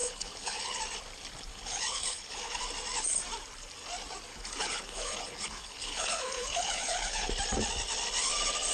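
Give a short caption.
RC crawler truck's electric motor and drivetrain whining as it drives over a dirt trail, the pitch rising and falling with the throttle.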